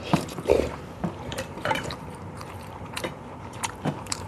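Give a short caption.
Eating sounds at the table: chewing, with scattered short clicks and taps of spoons and chopsticks against stainless-steel bowls.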